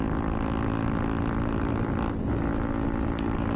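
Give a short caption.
KTM Duke 200's single-cylinder four-stroke engine with an aftermarket Akrapovic exhaust, held at high revs under load at speed.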